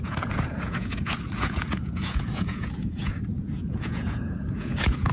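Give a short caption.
Paper rustling as art cards and the pages of a handmade art book are handled and leafed through, in irregular bursts with a few sharp clicks.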